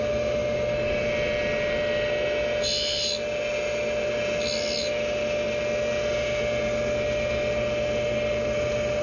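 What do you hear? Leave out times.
Tool and cutter grinder running with a steady whine as its wheel grinds the teeth of a milling cutter mounted on the arbor.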